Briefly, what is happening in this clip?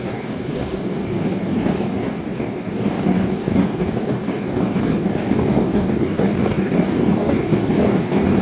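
Onboard sound of a BMW R1100RS under way: the flat-twin boxer engine running beneath a dense rush of wind over the microphone.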